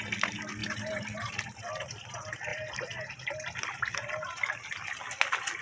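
Water running into a garden pond over its rock edge, a steady trickle with many small drips and splashes.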